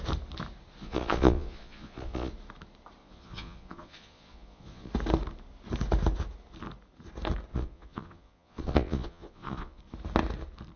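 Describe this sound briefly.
Chef's knife chopping a bar of white chocolate on a cutting board.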